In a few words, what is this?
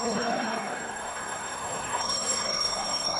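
telephone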